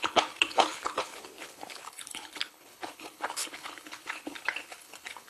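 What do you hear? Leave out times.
Close-miked chewing and wet mouth sounds of a person eating rice, grilled saury and spicy soft tofu stew.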